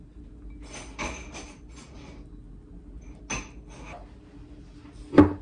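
Light taps of a small mesh sieve dusting powdered sugar over pancakes, then a loud knock of a ceramic plate on a tabletop near the end, with a smaller knock just after.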